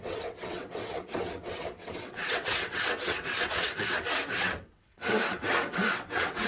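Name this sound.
hand saw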